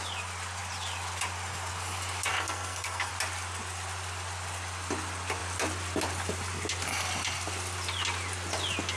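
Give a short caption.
Sharp metal knocks and clicks from hand tools working the strut pins out of a hinged mast's fittings.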